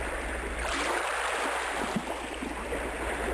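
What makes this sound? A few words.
ocean waves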